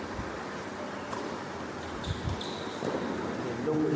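A tennis ball bounced on an indoor hard court by a player readying to serve: a couple of dull thuds about halfway through.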